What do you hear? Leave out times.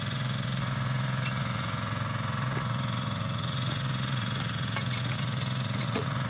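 An engine running steadily at an even idle.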